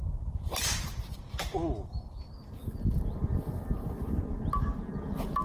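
Golf driver striking a ball off the tee: a sharp, loud click about half a second in. Near the end come two more sharp metallic clicks with a brief ringing ping, the sound of further drives, over a steady low rumble.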